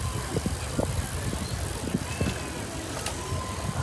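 A bicycle being ridden, with wind rumbling on the action camera's microphone. Several short knocks and rattles come from the bike over the road.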